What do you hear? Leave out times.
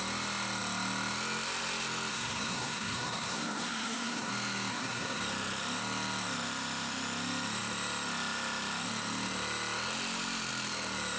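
DeWalt Atomic DCS369 20V compact cordless reciprocating saw with a 6-inch Avanti Pro blade, cutting slowly through a 2x4 on a 1.5 Ah battery; its pitch wavers as it works through the wood.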